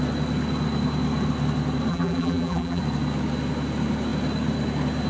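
Boat engine running steadily: an even low hum with a thin, steady high whine above it, over a constant wash of noise.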